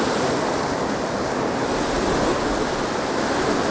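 River whitewater rushing steadily through a narrow granite chute, an even, unbroken rush of water.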